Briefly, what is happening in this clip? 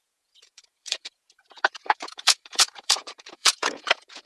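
Light scattered taps and knocks of small wooden pieces being handled and set down on a workbench.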